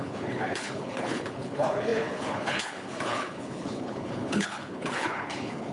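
Long metal ladle knocking and scraping against a large brass kadai as a heap of sliced brinjal is stirred and tossed, with irregular clanks about once a second.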